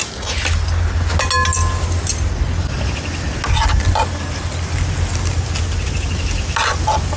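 Dishes or utensils clinking: a sharp clink that rings on briefly about one and a half seconds in, with a few more light knocks later, over a low steady rumble.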